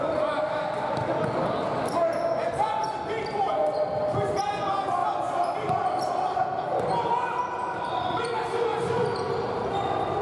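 Basketball dribbled on a hardwood gym floor, with players' voices, echoing in a large hall.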